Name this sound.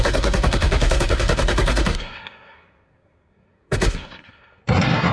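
gunfire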